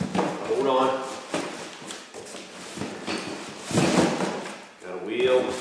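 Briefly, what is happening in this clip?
Plastic packaging crinkling and a cardboard carton rustling and bumping in irregular bursts as a bagged pressure washer is handled and pulled out of its box.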